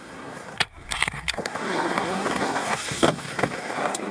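Skateboard on a concrete water slide: a cluster of sharp clacks about a second in, then the wheels rolling with a steady grinding rumble, with a few more knocks around three seconds in.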